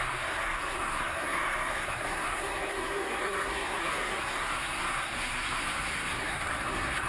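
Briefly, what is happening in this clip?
Super Late Model race car's V8 engine running hard at racing speed, heard from on board the car. Its pitch rises and falls lap after lap as it accelerates and lifts through the turns, over a constant rush of wind and road noise.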